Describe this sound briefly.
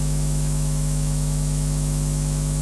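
Steady electrical mains hum with hiss and no other sound, unchanging throughout: the noise floor of a transfer of a silent home-movie film with no soundtrack of its own.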